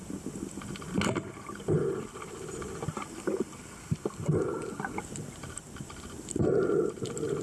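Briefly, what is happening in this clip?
Underwater ambience heard through the camera: a dense crackle of small clicks over a water hiss.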